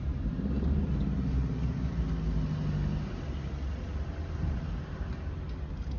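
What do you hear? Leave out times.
Steady low rumble of a Suzuki Alto's engine and tyres heard from inside the cabin as it creeps through a toll plaza.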